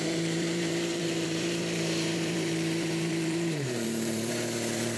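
Dodge Ram diesel pickup engine running flat out under heavy load as it drags a pulling sled, a steady hard-worked note. About four seconds in the pitch drops, then it climbs a little again.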